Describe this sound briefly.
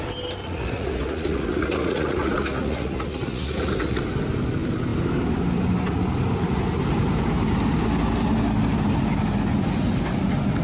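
Diesel engine of a heavily loaded multi-axle lorry labouring at low speed on a steep climb, a steady low drone.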